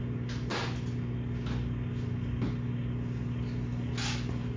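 Small plastic-wheeled kick scooter rolling on a concrete floor, with a sharp click about a second in, a fainter one a couple of seconds later and a short scrape near the end. A steady low hum runs underneath.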